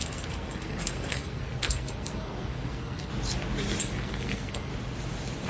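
Small metallic clinks and light handling sounds as a tarp shelter and its fittings are adjusted by hand, with one sharper click about three and a half seconds in, over a low steady background rumble.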